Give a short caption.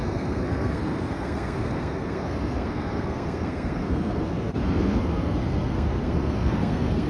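Ocean surf breaking and washing up the beach.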